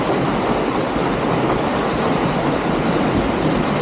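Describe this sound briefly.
Steady rushing of flowing water from the stream and the waterfall upstream, with wind on the microphone.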